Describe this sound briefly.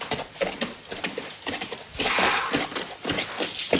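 Horse's hooves galloping on dry, dusty ground and slowing as the horse is reined to a halt.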